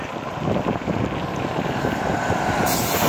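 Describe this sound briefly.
Roadside traffic and wind noise with a truck drawing near.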